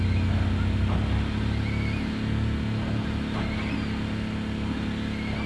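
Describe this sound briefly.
Steam locomotives standing with steam up: a steady low hum under an even hiss.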